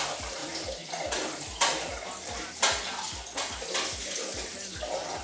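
Kitchen tap running into the sink as vegetables are rinsed under it, with sharp clatters of dishes or utensils in the sink about one and a half and two and a half seconds in.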